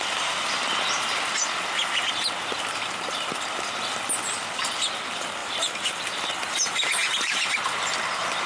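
Steller's jay pecking at suet in a wire-basket feeder: scattered faint taps, with a quick run of sharper ticks about seven seconds in, over a faint steady hiss of light rain.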